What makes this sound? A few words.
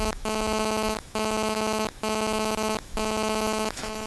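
electrical hum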